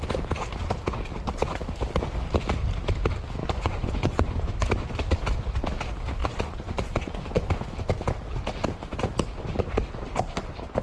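A ridden horse's hooves beating on a leaf-covered dirt woodland track, many irregular knocks in quick succession, over a steady low rumble.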